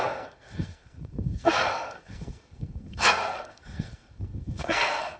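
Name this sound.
breathing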